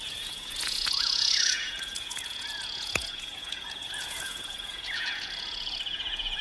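Tropical nature ambience: insects trill steadily and high, and birds give short chirps. About half a second in there is a louder hiss lasting about a second, and a single sharp click follows a little later. Near the end the sound changes to repeated rising chirps.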